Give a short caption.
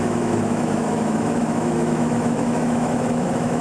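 Motor-generator set of a Škoda 14Tr trolleybus running, a steady humming drone with several held tones.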